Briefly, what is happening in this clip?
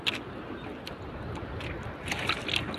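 Nylon handline being hauled in by hand on a small outrigger boat: scattered soft clicks and scrapes of line and fingers over a low wash of sea and wind.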